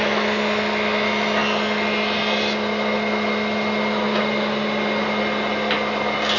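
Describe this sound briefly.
Old cast-iron thickness planer running steadily with a constant hum while wooden strips are fed through and planed. A few sharp knocks come through, about five in all.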